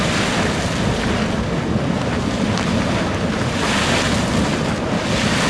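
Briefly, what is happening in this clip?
Geyser erupting.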